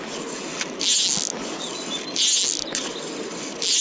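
Fly line being stripped in by hand, rasping through the rod guides in short zips, four in a row about one every second and a half: line being retrieved while playing a hooked trout.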